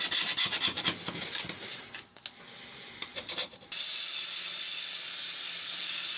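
Rapid scraping strokes of a flat steel scraper on the corroded iron case of a door lock, taking rust and flaking paint off down to bare metal. About three and a half seconds in, a cordless drill with a wire brush starts and runs steadily against the metal with an even hiss.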